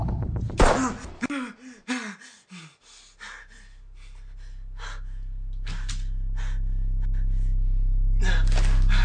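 A woman gasping and whimpering in short, ragged breaths, with a sharp gasp about half a second in and a few more breaths later. From about two and a half seconds in, a low drone rises steadily in loudness beneath them.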